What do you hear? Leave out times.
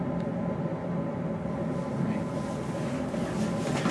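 Steady background hiss and hum with a faint, steady high tone.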